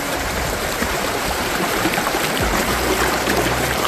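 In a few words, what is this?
stream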